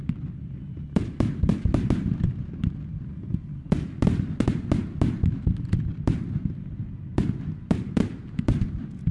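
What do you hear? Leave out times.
A fireworks display.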